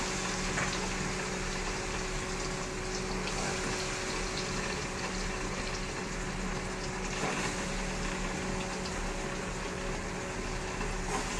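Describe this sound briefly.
Oil sizzling steadily in a steel kadai as egg-and-spice-coated chicken pieces fry.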